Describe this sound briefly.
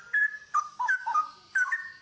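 Male straw-headed bulbul singing loud, rich warbling phrases of quick notes.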